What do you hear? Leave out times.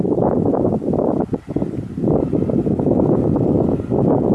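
Wind buffeting the camera's microphone.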